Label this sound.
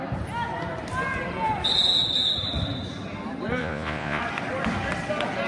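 whistle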